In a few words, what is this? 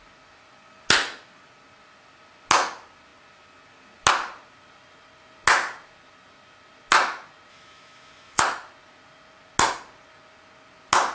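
hand clap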